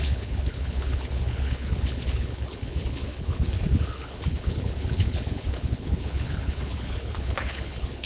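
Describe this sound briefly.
Meltwater and rain dripping off the porch roof line, scattered drip taps over a steady low rumble of rain.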